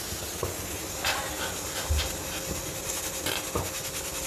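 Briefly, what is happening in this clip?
Broth simmering in a stainless steel pot on a gas burner.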